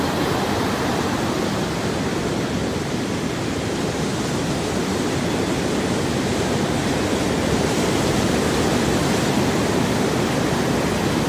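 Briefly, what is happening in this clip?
Ocean surf breaking and washing over a sandy, rocky shore: a steady, continuous rush of waves.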